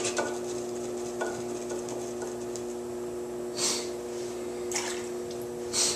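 Electric potter's wheel humming steadily as wet clay is thrown on it, with soft wet rubbing and squelching of hands on the spinning clay. Two brief watery swishes come about three and a half and four and a half seconds in.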